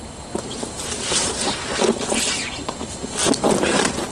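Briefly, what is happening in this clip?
Scattered bursts of rustling and knocks from fishing gear being handled by hand, among them a fabric sling hung on a metal field gate.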